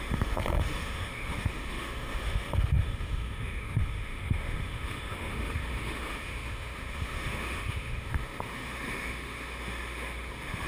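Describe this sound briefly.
Bow wave rushing and splashing along the hull of a moving powerboat, over a steady low rumble, with a few sharp thumps early on as the bow meets waves.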